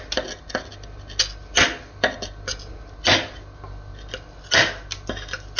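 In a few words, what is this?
tile snips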